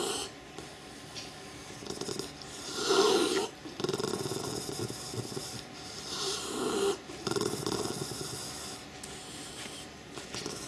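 Xoloitzcuintli dog grumbling with raspy, snorting growls in several swells, the loudest about three seconds in: she is annoyed at being disturbed while resting.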